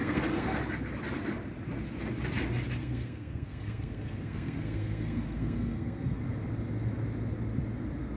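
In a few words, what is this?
traffic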